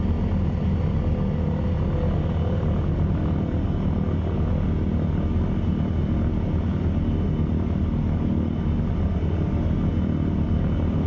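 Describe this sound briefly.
Lisunov Li-2's Shvetsov ASh-62IR nine-cylinder radial engines and propellers running steadily, heard from inside the cabin.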